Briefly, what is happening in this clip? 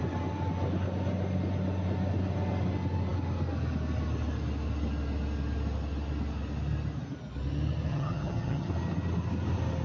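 Caterpillar D6R XL crawler bulldozer's diesel engine running steadily under load.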